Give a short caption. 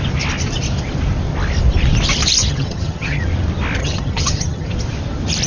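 A flock of European starlings calling: short, sharp chirps, squawks and whistles, growing busier as the birds gather to feed. Under the calls runs a steady low hum.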